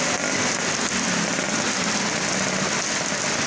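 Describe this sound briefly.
Heavy rain pouring steadily onto a wet asphalt road and roofs, a dense even hiss.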